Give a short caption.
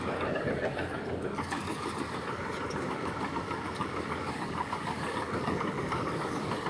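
Heavy diesel earthmoving machinery running steadily.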